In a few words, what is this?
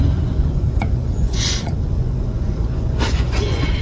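sharpening machine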